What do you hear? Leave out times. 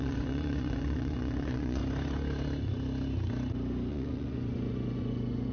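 An ATV's engine running at a steady speed while riding over snow.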